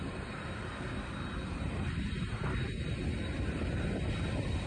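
Kawasaki T-4 jet trainer's twin turbofan engines running during the engine final check: a steady, loud jet rumble with a thin high whine, swelling a little about two seconds in.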